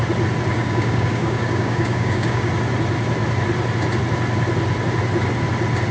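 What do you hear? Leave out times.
KitchenAid top-loading washing machine in its spin cycle, the tub turning at speed with a steady motor whir. Under it runs a steady hum from the frequency converter that powers the machine.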